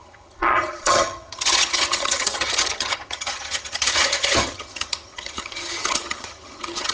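Crinkling and rustling while a baked cheesecake is unmolded from its pan, with two sharp knocks about a second in and another just past the middle.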